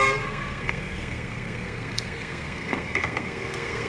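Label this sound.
car horn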